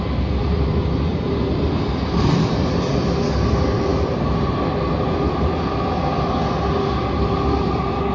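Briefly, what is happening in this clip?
Sacramento light rail train running at speed, heard from inside the car: a steady rumble of wheels on the rails with a constant hum.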